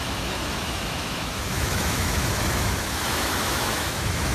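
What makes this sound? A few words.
waterfall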